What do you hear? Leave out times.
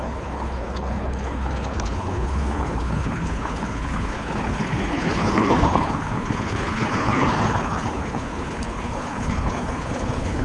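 Cars passing on the road alongside, each one's noise swelling and fading, about six in all, coming in pairs. Under them runs a steady rush of wind and tyre noise from riding.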